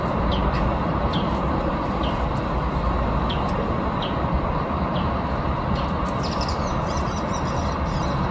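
A small bird chirping a short, falling note about once or twice a second, over a steady outdoor background rumble. The chirping stops about halfway through, and faint scratchy rustling follows near the end.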